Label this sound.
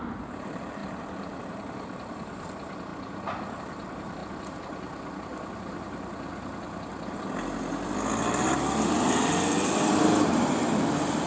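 siren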